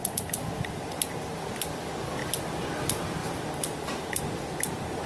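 Small, sharp, irregular plastic clicks of a cordless hair clipper's five-position blade-length lever being moved back and forth through its settings, over a steady low hum.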